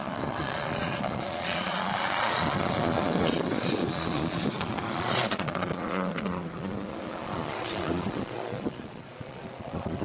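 Rally car driven hard past at close range, its engine revving up and down through gear changes with several sharp cracks. It is loudest about three to five seconds in, then fades as it drives away.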